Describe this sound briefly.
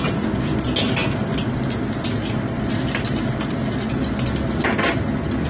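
Metal spatula repeatedly scraping and tapping against a wok, with a steady sizzle of egg frying in oil underneath.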